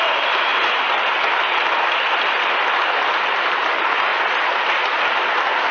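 Audience applauding, a steady dense clapping that holds at one level throughout.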